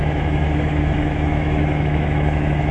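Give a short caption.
River passenger launch's engine running with a steady low hum, heard from on board as the vessel leaves the port.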